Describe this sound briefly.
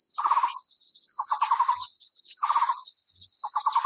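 Taiwan barbet calling.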